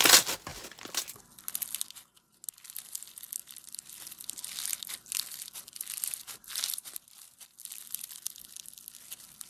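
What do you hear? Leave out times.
Slime being squeezed and kneaded by hand with a crackling, crunchy sound.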